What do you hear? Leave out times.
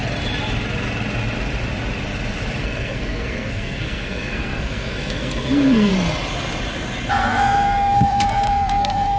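Toyota Innova HyCross dashboard warning tone.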